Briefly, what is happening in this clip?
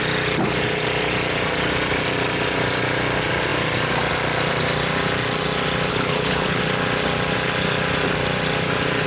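An engine running steadily at idle.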